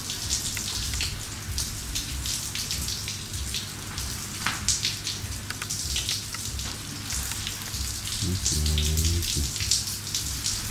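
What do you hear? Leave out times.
Rain pattering steadily as many fine ticks over a low steady hum.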